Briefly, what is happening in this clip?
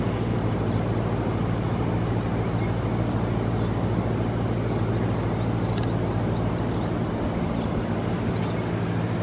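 Outdoor mountain-valley ambience.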